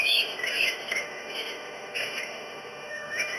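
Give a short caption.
Small songbirds chirping and twittering, many short overlapping calls in clusters with brief lulls between them.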